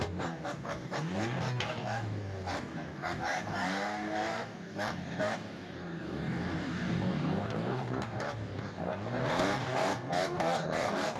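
Modified car engines revving again and again, the pitch climbing and falling with each blip of the throttle, with short crackles through much of it and heaviest near the end.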